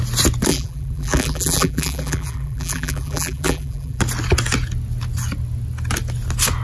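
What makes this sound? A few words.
baseball cards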